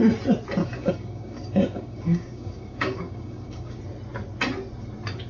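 Wooden spoon knocking and scraping against a metal skillet while stirring meatballs in tomato sauce: irregular light clicks and taps, several close together in the first second, over a low steady hum.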